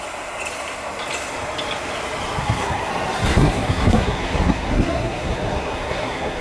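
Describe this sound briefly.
London Underground S-stock electric train approaching and drawing into the platform.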